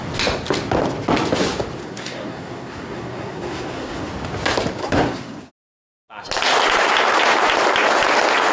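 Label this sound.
hand strikes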